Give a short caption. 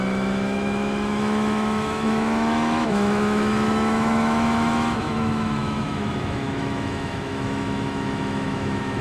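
2021 Yamaha MT-09's 890 cc CP3 inline-three engine under riding load.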